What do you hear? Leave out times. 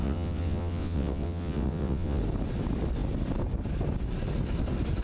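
Steady wind rush over the microphone of a bike-mounted camera at track racing speed, mixed with the hum of the bike's tyres rolling on the wooden boards.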